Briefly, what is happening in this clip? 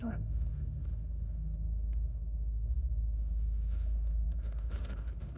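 A person biting into and chewing a glazed cronut.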